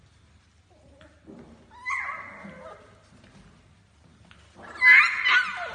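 Beagle puppy giving two high, wavering cries about three seconds apart, the second louder, each falling in pitch at the end.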